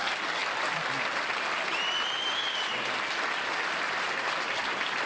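Studio audience applauding steadily after a punchline, with a single whistle from the crowd about one and a half seconds in.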